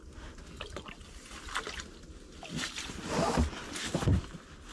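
Lake whitefish being landed through an ice-fishing hole: faint water splashing at the hole, then the fish flopping on the snowy ice with a few dull thumps, the loudest about four seconds in.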